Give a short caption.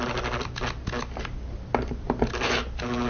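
Cordless power screwdriver run in three brief whirs, driving 6-32 screws into their nuts on the printer's base plate, with small clicks of handling between. The bursts are kept short to snug the screws down just a little, so as not to overtighten them into the melamine.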